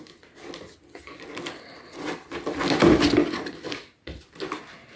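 Cardboard box being worked open by hand: scattered scrapes, rustles and peeling of tape and cardboard, loudest about three seconds in.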